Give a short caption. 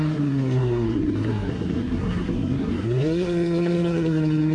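ATV engine running under way.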